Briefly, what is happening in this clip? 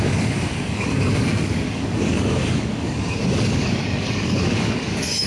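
Double-stack intermodal freight cars rolling past at close range.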